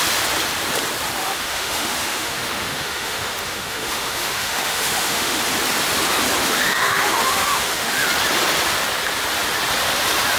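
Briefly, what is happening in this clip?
Ocean surf breaking and washing up a beach.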